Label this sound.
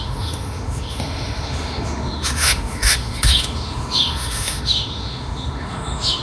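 bird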